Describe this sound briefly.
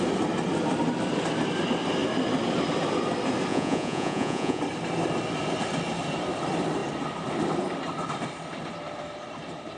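JR Kyushu 813 series electric train pulling away and gathering speed. Its inverter-driven traction motors whine in several tones that dip.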